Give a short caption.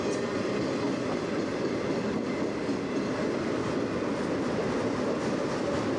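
Freight cars of a manifest train rolling past on the near track: a loud, steady rumble of steel wheels on rail with faint clicks.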